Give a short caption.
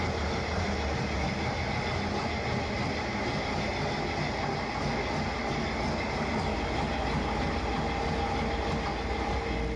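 2006 Cummins ISB 5.9-litre EGR inline-six turbodiesel running steadily on an engine test stand.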